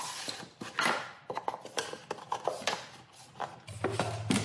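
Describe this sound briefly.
Plywood parts being handled and fitted together on a wooden workbench: scattered knocks, clacks and wood sliding and rubbing on wood.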